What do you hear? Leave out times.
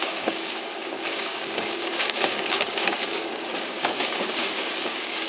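Typhoon rain pelting a car's roof and windshield, heard from inside the cabin: a dense steady patter full of sharp drop hits, over a faint steady hum.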